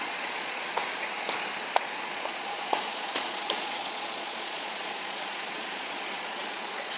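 Steady outdoor street hiss of distant traffic, with footsteps clicking on the pavement about twice a second for the first few seconds.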